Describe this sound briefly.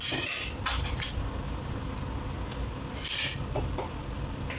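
Melted butter bubbling in a hot wok with a faint steady sizzle, broken by a few short sputtering hisses.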